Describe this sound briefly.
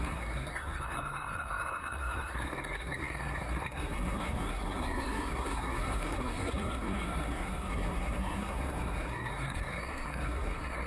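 Radio-controlled car's motor whining as it is driven, its pitch rising and falling with the throttle, heard from a camera mounted on the car.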